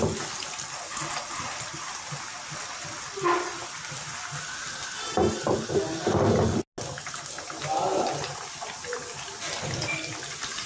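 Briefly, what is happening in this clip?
Chicken koftas sizzling steadily in hot oil in a deep pot, with a few brief knocks along the way.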